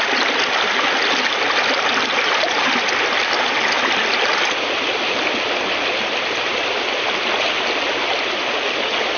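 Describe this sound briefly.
Shallow, fast stream running over stones and rocks, a steady rush of water.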